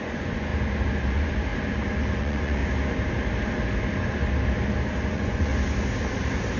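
Steady low drone of the Goodyear airship's propeller engines as it flies by.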